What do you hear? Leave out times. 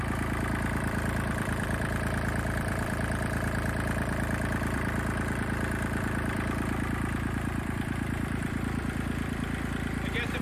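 Kubota D1703 three-cylinder direct-injection diesel in an L2501 tractor running steadily with an even, fast diesel clatter. Its injection timing has been advanced by removing one factory shim from the injection pump, and it has just been started for the first time after being put back together.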